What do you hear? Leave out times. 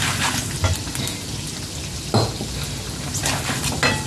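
Chana dal and mustard seeds frying in hot oil in an iron kadai for a tempering.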